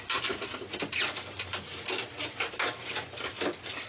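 Light, irregular scraping and tapping, several small knocks a second, as a cut strip of sheetrock is handled and pushed up into a gap along the ceiling.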